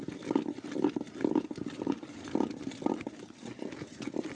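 A flat wooden spatula stirring rice flour into thick jaggery syrup in an aluminium pot, in rough strokes about twice a second, as the adhirasam dough is mixed.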